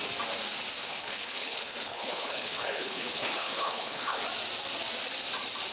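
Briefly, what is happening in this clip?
Pork belly sizzling steadily on a hot cast-iron pot-lid grill.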